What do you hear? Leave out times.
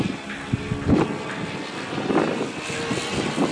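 OS FS40 four-stroke glow engine of a radio-controlled model airplane running in flight, its pitch slowly rising and falling as the plane moves about the sky, with irregular bursts of noise over it.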